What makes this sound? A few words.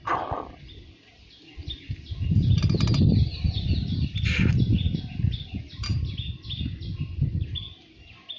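bird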